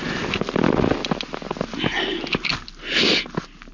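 Handling noise from a small plastic battery-powered camping lantern being fitted together: a run of small clicks and crackles, with a short rustle about three seconds in.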